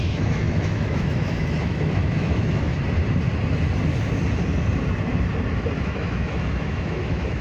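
Freight train cars, covered hoppers and boxcars, rolling past close by: a steady noise of steel wheels running on the rails.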